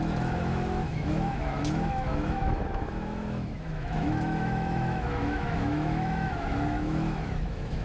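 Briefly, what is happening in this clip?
Nissan S13 drift car's engine revving hard and dropping off again and again under throttle, with tires squealing as the car slides.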